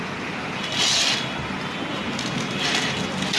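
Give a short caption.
Clear beading line drawn through crystal beads in a few short swishes, with a couple of small sharp clicks of beads knocking together.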